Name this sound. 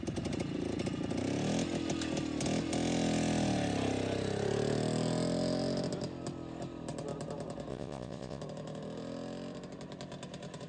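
motorcycle engine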